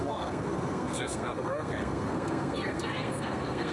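Steady cabin noise of an airliner in flight, an even rushing drone with voices talking faintly over it.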